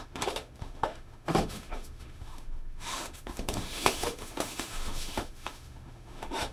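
Cardboard trading-card boxes and packaging being handled and torn open by hand: a run of short rustles, scrapes and taps, busiest around the middle.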